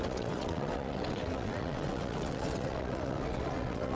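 Street ambience: a steady wash of background noise with indistinct voices of passers-by, and no single sound standing out.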